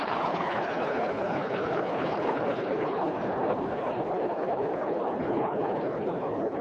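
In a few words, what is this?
jet aircraft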